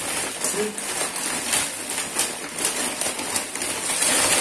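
Thin black plastic carrier bag crinkling and rustling continuously as hands rummage through it and lift it, with crackles throughout.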